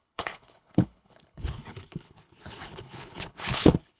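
Plastic DVD and Blu-ray cases being handled and swapped: rustling and scraping, with a sharp clack about a second in and a louder knock near the end.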